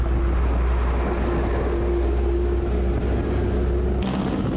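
Road traffic on a highway, including a large truck going past, over a heavy steady low rumble. A steady droning tone runs until about four seconds in, when the sound changes abruptly.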